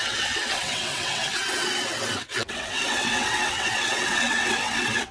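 DeWalt cordless drill running a step bit through a thin wooden plate, its motor running steadily with a faint whine over the cutting noise. It stops briefly twice, about two seconds in and again near the end, then starts again.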